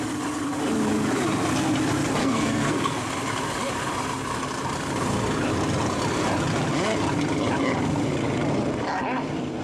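Stand-up jet ski engines running and revving, their pitch rising and falling as riders carve and spin, over the rush of water spray.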